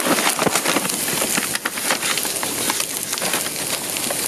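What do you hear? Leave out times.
Canadian bacon frying in a pan over a campfire.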